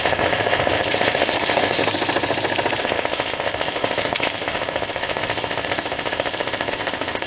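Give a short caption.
Parkinson toy steam engine running: its single small cylinder and flywheel beat out a rapid, even chuffing and rattling.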